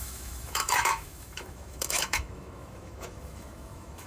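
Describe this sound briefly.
Flat metal kabab skewers clinking and clacking as they are handled.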